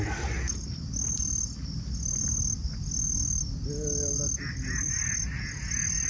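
An insect chirping, cricket-like: a thin, high buzz in half-second pulses, repeating a little more than once a second.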